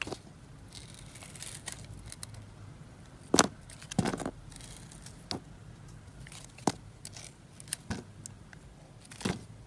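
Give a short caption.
Knife blade shaving and cutting through a bar of soap with a glittery coating: crisp, irregular crackling cuts one after another.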